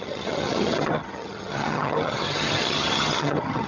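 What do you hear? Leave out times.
BMX bike riding a wooden bowl: the tyres hiss across the plywood ramp surface in swells that rise and fade.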